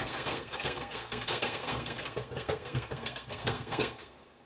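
Garlic frying in oil in a terracotta pan, with a busy run of clattering and scraping that stops suddenly about four seconds in.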